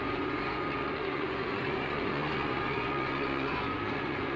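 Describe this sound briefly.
UTB U650 tractor's four-cylinder diesel engine running steadily under load while ploughing, heard from the driver's seat in the cab, with a steady high whine over the engine note.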